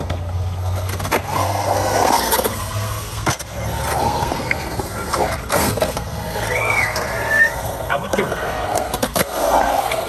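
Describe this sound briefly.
Skateboard urethane wheels rolling and grinding over a concrete bowl, with repeated sharp clacks and knocks from the board, trucks and tail hitting the concrete and coping.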